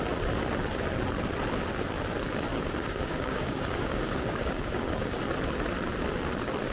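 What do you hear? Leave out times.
Heavy rain pouring onto wet street pavement, a dense steady hiss.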